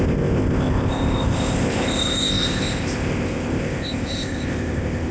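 SEPTA Silverliner IV electric commuter railcars rolling past close by, a steady rumble of wheels on rail. Thin, high wheel squeals come in about half a second in, last a couple of seconds, and return briefly near the end.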